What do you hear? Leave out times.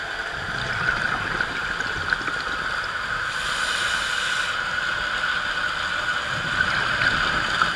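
Underwater sound inside a GoPro housing during a scuba dive: a steady hiss.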